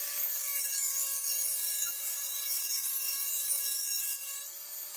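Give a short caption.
High-speed electric grinder running with a steady high whine while sharpening the steel edge of a banjo hoe. Its pitch sags and recovers each time it is pressed against the metal, over a gritty grinding rasp.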